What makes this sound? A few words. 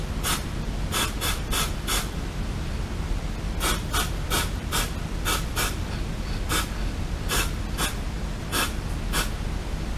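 spray can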